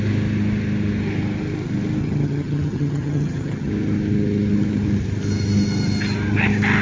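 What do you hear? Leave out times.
Steady low mechanical drone, like a motor or engine running, throughout.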